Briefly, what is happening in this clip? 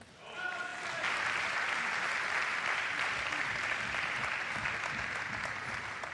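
A fast table tennis rally.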